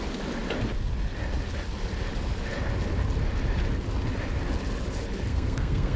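Wind buffeting a mountain bike rider's action camera microphone over the steady rumble of the bike rolling along a dirt trail, with a few light clicks and rattles.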